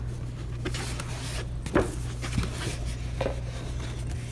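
Pages of a large softcover book being turned by hand: paper rustling, with one sharp snap of a page about two seconds in and a few lighter ticks after it.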